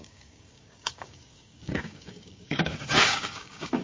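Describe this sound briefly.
A few light clicks and taps.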